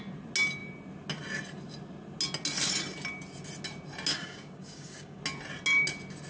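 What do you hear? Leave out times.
Slotted metal spoon stirring in an enamel saucepan, tapping and clinking irregularly against the pan's sides and bottom, some clinks ringing briefly. A steady low hum sits underneath.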